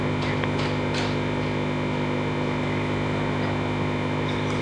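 Steady low hum made of several constant tones, with faint background ambience and no distinct events.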